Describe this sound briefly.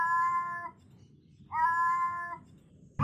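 Domestic cats meowing and yowling in a run of separate calls.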